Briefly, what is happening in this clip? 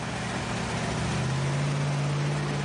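GAZ-66 army truck's V8 petrol engine under load as the truck crawls forward through snow. The revs rise and fall.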